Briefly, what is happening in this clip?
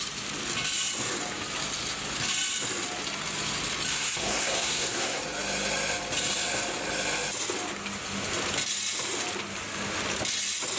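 Vertical packing machine running, filling and sealing bags of seeds.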